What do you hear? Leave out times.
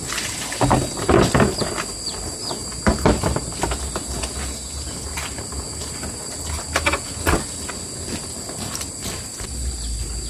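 Steady high-pitched insect chorus.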